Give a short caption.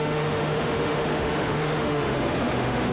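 Loud wind rushing over the onboard camera microphone of a Calypso RC glider in flight.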